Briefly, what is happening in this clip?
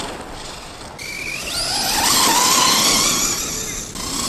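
Brushless electric motor and drivetrain of a Thunder Tiger SSK v2 RC monster truck, converted from nitro, whining as it drives in several separate runs. In each run the whine climbs in pitch as the truck speeds up and falls away as it slows or moves off.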